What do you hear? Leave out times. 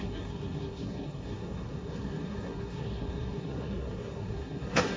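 A motor vehicle going by on the street.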